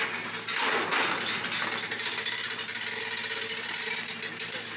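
Double-sided geared winch on a Titan West OK Corral Senior portable steel corral being wound, its gears clicking fast and evenly, about ten clicks a second, for roughly three seconds before stopping.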